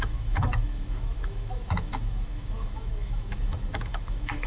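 Slow, hesitant typing on a computer keyboard: a few single keystrokes spaced about a second apart, with pauses between them.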